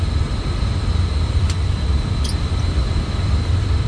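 Steady low rumble of running boiler-room equipment, with two small sharp clicks near the middle as igniter wires are worked loose from their connections.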